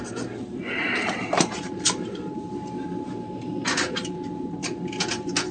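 Light clicks and handling noise from a cabin door's keycard lock and lever handle, with the rustle of a plastic sleeve. A faint steady high tone comes in about one and a half seconds in and holds.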